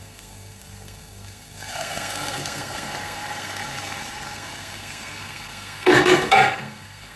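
Cooked moong dal tipped into a hot nonstick pan of fried onion-tomato masala: a steady sizzle starts about one and a half seconds in. Near the end come a quick run of loud knocks against the pan.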